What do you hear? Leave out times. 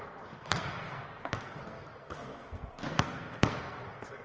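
Basketballs bouncing on a hardwood gym floor.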